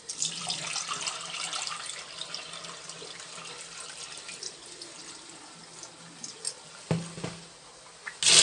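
Washing water pouring out of a plastic bowl of horse gram into a steel sink as the seeds are drained, then a sharp knock about three-quarters of the way in, then the tap turned on and gushing near the end.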